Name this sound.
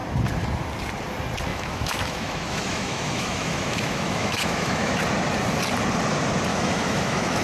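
footsteps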